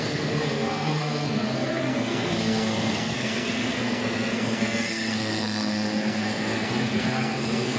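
Several two-stroke scooter engines running at high revs as the racers pass, their pitches shifting up and down and overlapping.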